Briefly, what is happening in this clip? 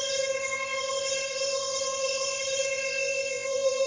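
DATRON neo CNC mill's 2 kW spindle spinning an 8 mm single-flute end mill at 32,000 RPM through a circular pocket cut, a steady high-pitched whine under heavy cutting load.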